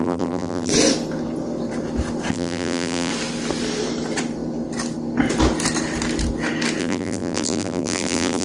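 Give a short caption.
Crunching and chewing of a crispy birria taco, its corn tortilla pan-fried in the stew's fat, in scattered bites and crunches over a faint steady hum.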